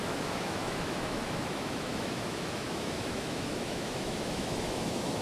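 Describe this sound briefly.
Sea surf on a sandy beach.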